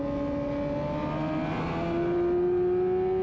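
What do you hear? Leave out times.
Yamaha R6's inline-four engine at high revs on track.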